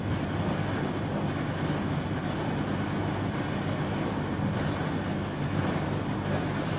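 Cut potatoes deep-frying in hot oil in a pan: a steady, dense sizzle and crackle of bubbling oil, with a low hum underneath.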